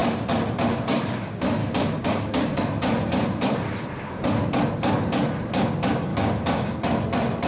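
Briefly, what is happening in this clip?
Servo-driven CNC turret punch press punching sheet metal.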